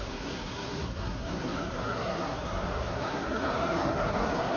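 Truck on the road: steady engine and road noise that grows a little louder, with a faint steady whine coming in about two seconds in.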